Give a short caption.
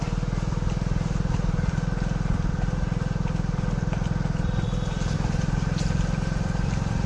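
Vehicle engine running steadily at a low, even speed, its rapid firing pulses dominating the sound.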